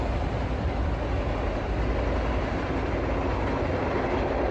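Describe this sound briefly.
Union Pacific manifest freight train's cars rolling past at speed, a steady rail-and-wheel rumble.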